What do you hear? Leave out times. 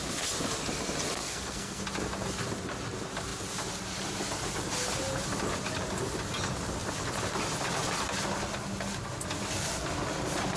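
A small kei truck driving, heard from inside the cab: a steady engine drone with frequent rattles and knocks from the cab over the rough road. The engine pitch rises a couple of times as it speeds up.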